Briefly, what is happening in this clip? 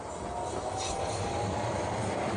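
High-speed train passing through a station.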